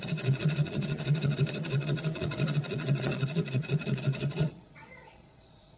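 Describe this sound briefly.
Block of parmesan being grated on a flat handheld stainless-steel grater.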